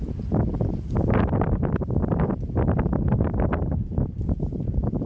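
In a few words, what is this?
wind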